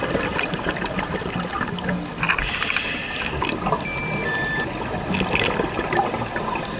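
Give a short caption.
Scuba regulator exhaust bubbles, heard underwater through a GoPro housing.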